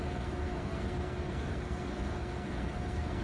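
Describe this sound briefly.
Steady low room hum with two faint steady tones under it.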